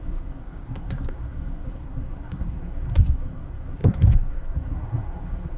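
Computer keyboard keys and mouse buttons clicking now and then, scattered single and double clicks with a couple of heavier key thuds near the middle, over a faint steady hum.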